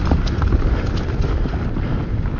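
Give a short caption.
Wind noise on the microphone and a hardtail mountain bike's knobby tyres rolling over dirt and dry leaves, with scattered sharp rattles and clicks from the bike over the rough trail.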